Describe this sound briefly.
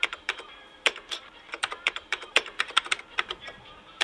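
Computer keyboard typing.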